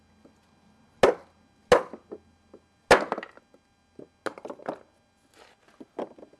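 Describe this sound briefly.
A hatchet striking a laminated veneer lumber (LVL) board to split it open.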